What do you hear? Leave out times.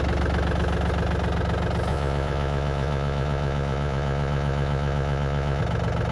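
Yanmar F-180 compact tractor's diesel engine idling steadily.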